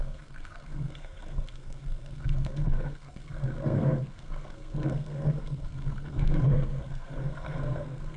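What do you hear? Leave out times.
Muffled water noise heard through an action camera's waterproof housing on a pole underwater, with a steady low hum.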